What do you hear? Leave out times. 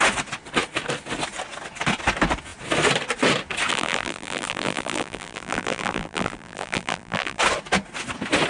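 Plastic DVD and game cases clicking and clacking against each other as they are handled and stacked into a cardboard box, in quick irregular knocks.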